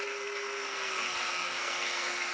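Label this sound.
toy excavator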